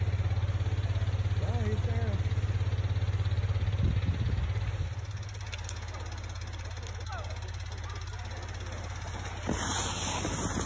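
Small twin-cylinder Wisconsin engine driving a rope tow, running with a steady low drone. About halfway through the drone drops to a much fainter level, and a sharp click comes near the end.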